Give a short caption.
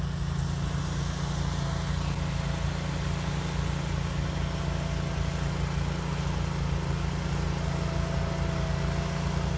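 Cub Cadet garden tractor engine running steadily, driving its tractor-mounted snow thrower as it throws snow, with an even hiss over the engine note.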